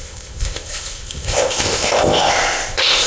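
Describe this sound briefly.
Rustling, scraping and a few clicks as the graphics card's plastic-wrapped radiator is pulled out of a foam packaging insert, in several irregular bursts.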